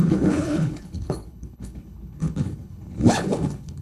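Zipper on a leather alto saxophone case being pulled closed, in two stretches: a longer one at the start and a short, loud one a little after three seconds, with handling noise of the case between.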